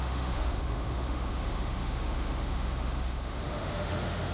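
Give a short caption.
A heavy vehicle engine running steadily with a loud, low drone.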